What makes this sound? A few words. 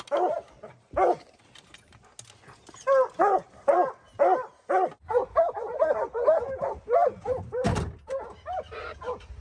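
dog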